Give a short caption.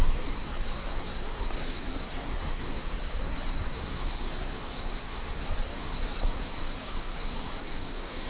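Wind rumbling on the microphone.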